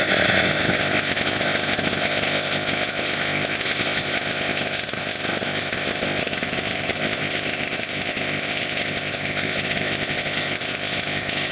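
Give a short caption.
A long pagara firecracker string burning along the street, its firecrackers going off so fast the bangs blur into one steady, loud crackle.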